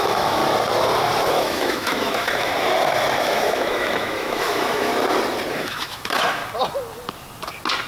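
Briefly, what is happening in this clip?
Skateboard wheels rolling over concrete.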